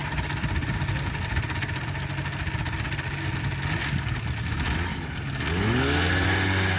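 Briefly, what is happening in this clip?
Paramotor trike's engine and propeller running steadily.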